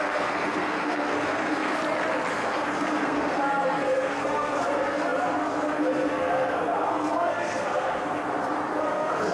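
Steady stadium background of indistinct voices, with no words that can be made out.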